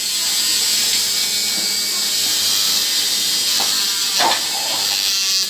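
Small handheld rotary tool with a sanding drum spinning at a steady high-pitched whirr as it polishes the worn, pitted tip of a motorcycle valve stem. The wear there is what gives the engine its tapping valve noise.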